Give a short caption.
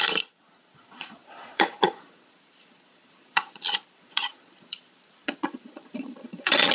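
Scattered light clicks and taps of small plastic toy figures and a toy lantern being handled and set down.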